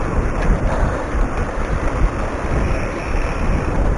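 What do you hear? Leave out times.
Wind buffeting the microphone of a camera on a moving mountain bike: a loud, uneven low rumble.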